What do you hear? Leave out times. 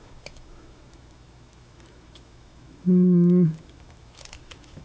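Sparse small clicks and taps of a pin-tumbler lock and small metal tools being handled.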